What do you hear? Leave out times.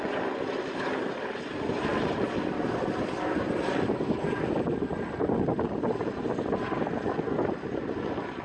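Westland Scout helicopter flying past in a display, its Rolls-Royce Nimbus turboshaft and rotor blades running steadily, the sound rising and falling a little as it manoeuvres.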